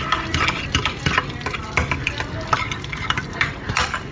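Metal fork stirring oats into a thick banana and peanut butter batter in a glass bowl: irregular scrapes and clinks of the fork against the glass, the sharpest clink about four seconds in.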